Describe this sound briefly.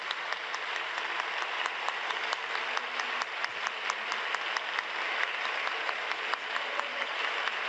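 A large crowd applauding steadily.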